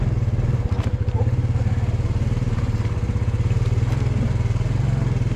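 ATV engine running steadily with a pulsing low rumble as it rides along a grassy trail, with a few light knocks.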